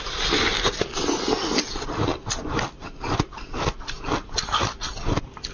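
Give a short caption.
Close-miked biting and chewing of compacted shaved-ice chunks: a rapid, continuous run of crisp crunches and crackles.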